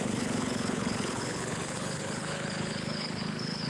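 Small engines of vintage Wheel Horse garden tractors running steadily as they drive past in a line: a rapid, even chugging.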